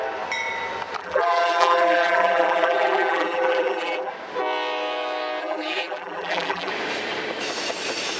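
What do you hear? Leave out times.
Norfolk Southern diesel locomotives' air horn sounding a series of blasts.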